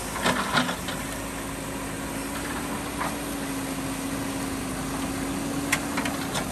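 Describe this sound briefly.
Diesel engine of a JCB backhoe loader running steadily and slowly growing louder, with scattered sharp knocks throughout.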